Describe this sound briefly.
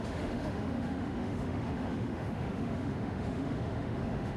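MBTA Red Line subway train running along the track, heard from inside its rear cab: a steady, loud rumble of wheels on rail with a few faint clicks.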